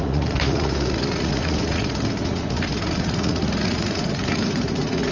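Outboard motor hoist being worked to lower the motor onto a dinghy: a sharp click about half a second in and a few faint mechanical clicks over a steady low rumble.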